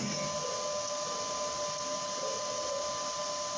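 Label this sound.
workshop machine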